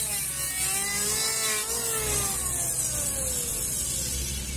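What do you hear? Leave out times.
Handheld electric planer shaving along a timber beam: a steady cutting hiss, with the motor's whine dipping and recovering in pitch as it loads and unloads on each stroke.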